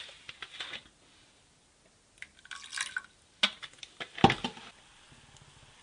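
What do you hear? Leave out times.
Icing ingredients going into a stainless steel saucepan of melted butter: liquid pouring and dripping, with scattered knocks and clinks of containers and utensils against the pan.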